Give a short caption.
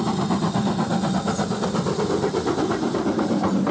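Steam locomotive hauling a train of coaches past at speed, its exhaust beating rapidly and steadily as it approaches.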